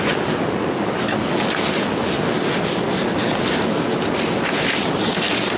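Light rustles and taps of paper and cardstock as a small card is tucked into a journal page pocket and a page is turned, over a steady background hiss.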